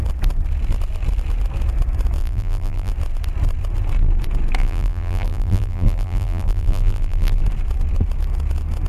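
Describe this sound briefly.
A car being driven, heard from inside its cabin: a steady, loud low rumble of engine and road noise.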